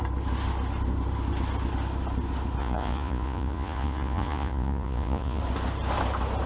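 Plastic bags and bubble wrap rustling and crinkling in bursts as they are rummaged through. Under it runs a steady low mechanical drone with a thin steady whine.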